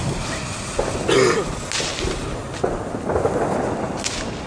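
A lit firework fuse sputtering with a short hiss about a second in, and sharp firecracker cracks, the two loudest about two and a half seconds apart.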